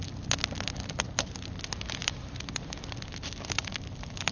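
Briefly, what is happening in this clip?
Wood campfire burning, with irregular sharp crackles and pops over a low steady rumble.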